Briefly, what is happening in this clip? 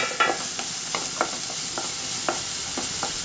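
Diced carrots and green capsicum sizzling in oil in a non-stick pan while a spatula stirs them, scraping and tapping against the pan in quick irregular strokes.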